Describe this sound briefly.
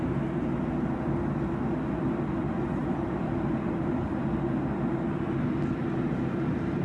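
Steady cabin noise of an airliner in flight: an even, deep rush of engine and airflow noise that holds unchanged.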